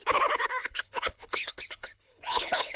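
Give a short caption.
Bursts of laughter.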